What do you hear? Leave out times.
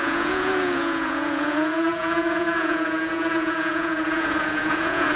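Brushless motors and propellers of an Emax Nighthawk Pro 280 racing quadcopter buzzing loudly in flight, close to the onboard camera's microphone.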